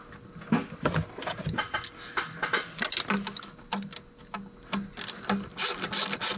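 Hand ratchet clicking in short runs as a bolt is run in on the billet hose adapter, with light metal taps; a fast string of clicks comes near the end.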